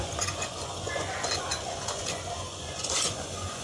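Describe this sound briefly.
Metal kitchen tongs clinking and scraping against a stainless steel steamer basket and round cake pan as the pan of steamed puto is gripped and lifted out.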